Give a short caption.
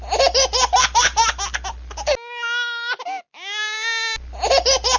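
A young man alternately laughing and crying: a run of rapid laughter.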